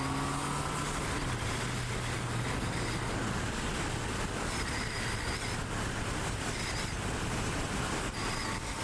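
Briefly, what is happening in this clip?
Yamaha MT-09's three-cylinder engine running on the road under heavy wind noise.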